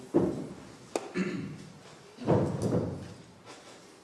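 A few dull thuds and knocks in a large hall: a sharp loud knock about a third of a second in, a click a second in, and a heavier thud around two and a half seconds.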